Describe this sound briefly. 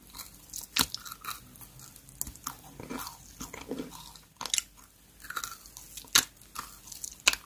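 Close-miked eating sounds.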